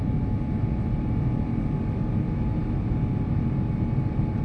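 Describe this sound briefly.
Steady cabin noise of an Airbus A350-900 climbing after take-off, heard beside the wing: its Rolls-Royce Trent XWB turbofans and the airflow make a deep, even rumble with a steady whine above it.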